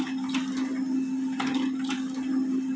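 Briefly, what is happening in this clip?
Canon LBP215x laser printer running a print job.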